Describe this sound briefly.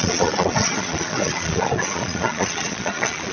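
Passenger train running, heard from aboard: a continuous rumble of wheels on the rails with steady rattling clatter.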